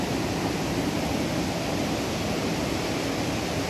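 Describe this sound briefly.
River water rushing steadily through the sluice channels of an old stone mill dam, a continuous even rush with no breaks.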